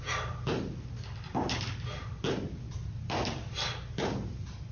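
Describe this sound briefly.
Sneakered feet landing on a wooden floor while marching in place with high knees.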